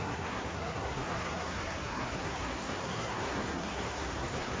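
Hennops River rushing over rocky rapids and a small weir: a steady, even sound of churning white water.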